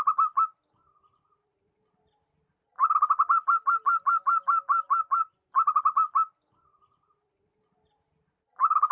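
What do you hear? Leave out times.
Zebra dove (perkutut) cooing, presented as a female calling for a male.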